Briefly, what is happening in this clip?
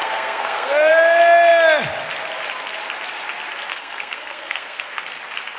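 Congregation applauding.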